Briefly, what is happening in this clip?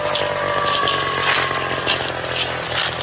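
A backpack leaf blower's small two-stroke engine running steadily at working speed as it blows a fire line, with scattered short crackles and scrapes from the leaf litter over it.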